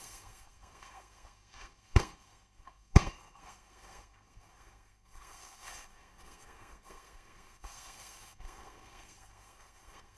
Basket Ball
basket, sport, basketball, ball